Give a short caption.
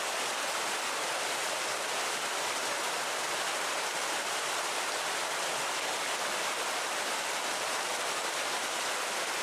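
Steady, even rushing noise like running water.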